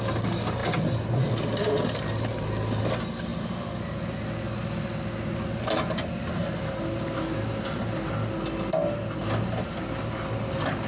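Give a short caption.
JCB 3DX backhoe loader's diesel engine running steadily under load while the backhoe digs and dumps earth. A few sharp knocks come from the bucket and falling soil and stones.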